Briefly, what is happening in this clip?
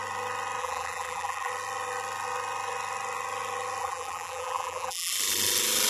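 Bench grinder running while a cleaver's edge is held against its paste-charged felt wheel, making a steady abrasive hiss.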